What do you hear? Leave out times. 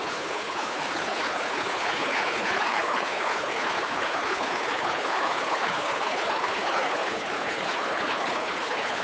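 The flooded Weiße Elster river rushing, a steady, even rush of fast-moving floodwater.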